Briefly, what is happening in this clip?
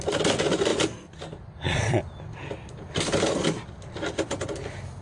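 Metal door letter-slot flap clacking and envelopes rustling, in several separate bursts, as mail is pushed in through the slot and shoved back out by a cat's paws from inside.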